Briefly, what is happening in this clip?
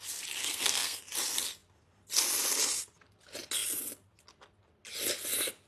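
Close-miked mukbang eating: a woman slurping noodles and chewing, in about five loud noisy bursts with short quiet gaps between them.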